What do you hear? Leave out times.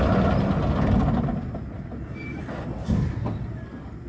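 Diesel engine of a Tata heavy truck running as it manoeuvres at low speed.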